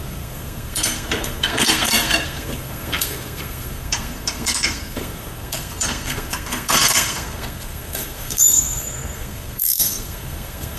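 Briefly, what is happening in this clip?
Ratcheting wrench working a bolt on a steel mower deck, clicking in repeated strokes. Light taps and clicks come first.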